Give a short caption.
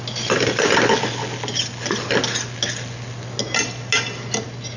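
A metal fork scraping and clicking irregularly against a de Buyer carbon steel pan as beaten eggs are stirred, over a light sizzle of the eggs cooking in butter.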